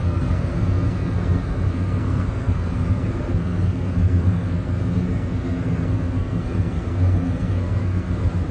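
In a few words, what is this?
truck engine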